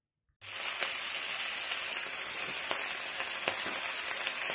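Oil sizzling steadily in a pan as ponnaganti greens (sessile joyweed) fry with tempering seeds and garlic, with scattered small crackles and pops. It starts suddenly about half a second in.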